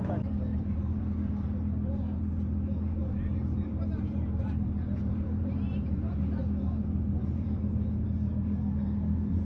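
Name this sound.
car engine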